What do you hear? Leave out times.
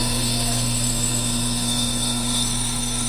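Bench brake lathe running, spinning a Toyota Camry brake rotor on its arbor while the rotor is resurfaced. A steady loud hum with a high hiss over it.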